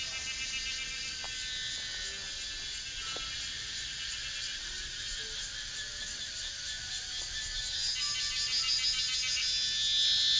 Paper Dome, 桃米里 Nantou County - Walk along the path
Walk along the path, Brook, Cicada sounds
Puli Township, 桃米巷52-12號, June 2015